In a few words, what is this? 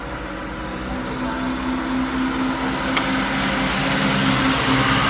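vehicle engine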